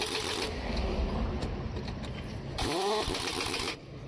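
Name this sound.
impact wrench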